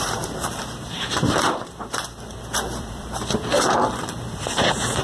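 Paper pages of a spiral-bound sketchbook being turned and handled: several short rustles and swishes, the loudest about four seconds in.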